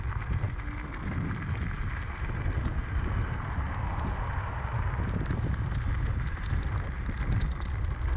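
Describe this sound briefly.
Wind buffeting the microphone.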